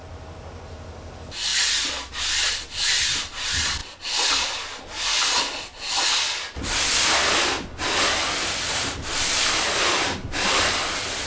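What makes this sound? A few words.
crosscut sled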